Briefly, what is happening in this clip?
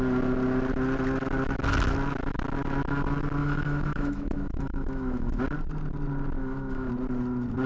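Racing car's engine heard from inside the cabin as it laps a circuit. The engine note climbs and falls with gear changes and braking.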